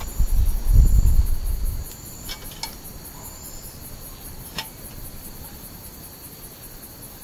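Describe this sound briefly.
Meat searing in a cast-iron skillet over a campfire.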